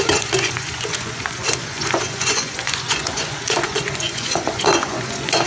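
Crushed gond (edible gum) sizzling as it fries in hot ghee in a steel pan. A perforated steel skimmer stirs through it, scraping the pan about once or twice a second.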